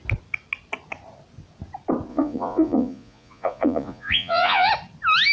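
Indian ringneck parakeet vocalising: a quick run of short high chirps, then low mumbled chatter, then loud wavering whistles that rise and fall near the end.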